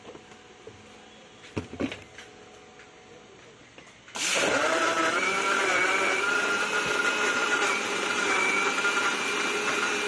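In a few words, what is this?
blender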